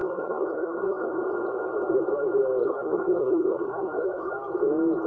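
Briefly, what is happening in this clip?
Xiegu transceiver receiving single-sideband on the 11 m CB band: a steady hiss of static.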